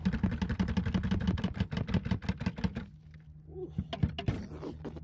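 Dry, gritty vacuumed carpet debris pouring and rattling out of a clear plastic vacuum canister into a bucket: a dense crackle for about three seconds, then a few scattered knocks, over a steady low hum.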